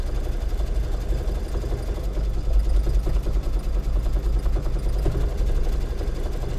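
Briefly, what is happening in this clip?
Baby Lock Luminaire 2 embroidery machine stitching out lettering in the hoop.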